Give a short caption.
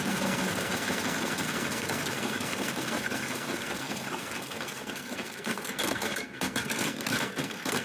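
The small electric motor of a washMATIC toy washing machine running steadily, turning the drum with a whir.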